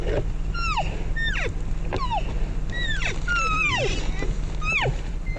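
A pack of coyotes yipping and howling, with many short, high calls that slide steeply down in pitch, several voices overlapping, about one or two a second.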